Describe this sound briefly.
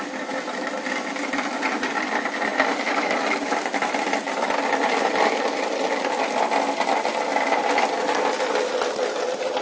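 A steady mechanical droning buzz, like a small engine running at a constant speed.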